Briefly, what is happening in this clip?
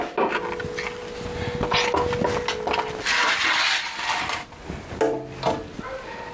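Scattered metal clinks and knocks as a raw whole chicken is pushed onto a rotisserie spit and its metal prongs are fitted, with an insect buzzing around near the microphone.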